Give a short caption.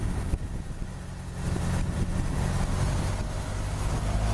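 Motorcycle engine running under way, mixed with wind and road noise on the microphone.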